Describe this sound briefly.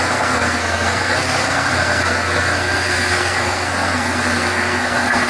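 Heavy construction machinery, excavators with diesel engines, running steadily with a low rumble and a wavering engine note.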